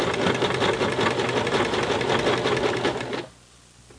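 Baby Lock BL9 mechanical home sewing machine stitching a denim jeans hem at steady speed: the motor whirs under rapid, even needle strokes, then stops about three and a half seconds in, followed by a faint click or two.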